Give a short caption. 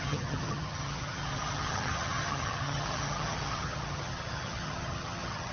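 The 2003 Dodge Ram 2500's 5.9-litre straight-six turbo diesel running steadily.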